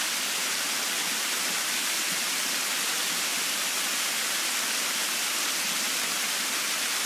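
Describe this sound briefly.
Small waterfall splashing steadily, creek water falling in many thin streams over a mossy rock ledge onto the rocks below, a constant hissing rush with no change in level. The creek is running high after autumn rains.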